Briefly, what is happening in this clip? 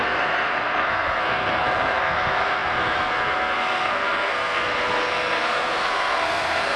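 De Havilland Canada DHC-2 Beaver floatplane's radial engine and propeller running steadily at high power during a takeoff from a snow-covered field.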